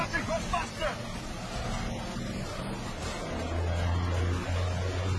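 Truck engine running in a film soundtrack, a steady low drone that grows stronger about three and a half seconds in.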